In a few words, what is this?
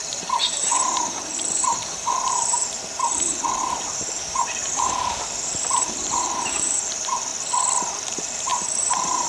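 leopard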